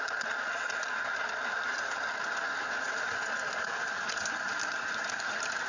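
Ride-on garden railway locomotive running along its track: a steady high-pitched hum over running noise from the wheels, with scattered clicks and rattles.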